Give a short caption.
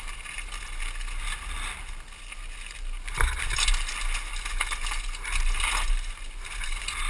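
Downhill mountain bike rattling and clattering over a rocky trail, with wind rumbling on the microphone. A few sharp knocks from the wheels striking rocks.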